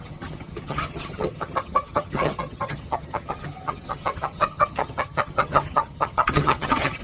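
Laying hens clucking in a quick run of short calls, about four a second, with a louder burst of noise near the end.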